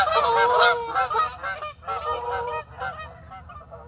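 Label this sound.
geese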